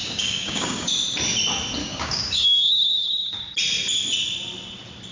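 Basketball shoes squeaking in quick short chirps on a gym floor and a basketball bouncing during play. One longer high squeal is held for about a second halfway through.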